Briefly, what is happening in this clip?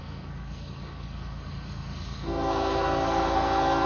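Florida East Coast Railway diesel freight locomotives approaching with a low rumble that grows steadily louder.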